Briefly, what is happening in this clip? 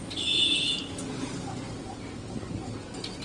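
Low road rumble and body rattle from a moving auto-rickshaw.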